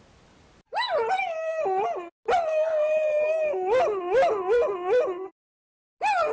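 Dog-like howling. After about a second of quiet come two long howls, the second wavering up and down in pitch, and a third begins near the end.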